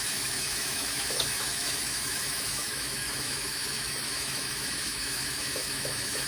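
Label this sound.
water tap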